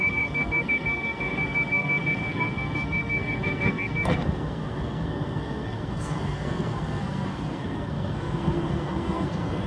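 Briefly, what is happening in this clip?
Door-closing warning of a Great Western Railway Class 387 Electrostar electric train.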